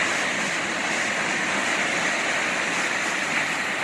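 Vernal Fall pouring onto the rocks at close range: a loud, steady rush of falling water and spray.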